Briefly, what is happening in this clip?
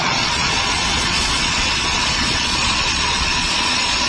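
Band sawmill running and ripping meranti boards.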